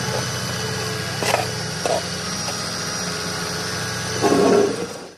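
A truck engine running steadily, with brief knocks about one and a half seconds in and a louder clattering burst near the end as branches are handled; the sound then cuts off abruptly.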